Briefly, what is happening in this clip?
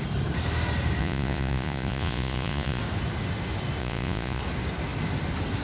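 Bread pakoras deep-frying in hot oil in an iron kadhai, the oil sizzling over a gas burner with a steady low rumble.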